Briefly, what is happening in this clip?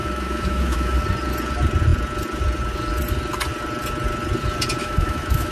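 Mechanical keyboard keys clicking now and then, a few scattered keystrokes rather than fast typing, over a steady low rumble and a faint high hum.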